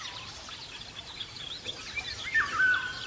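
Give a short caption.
Woodland birds chirping.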